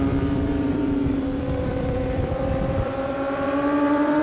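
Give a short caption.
1000 cc superbike engine at racing speed: its note climbs steadily under hard acceleration.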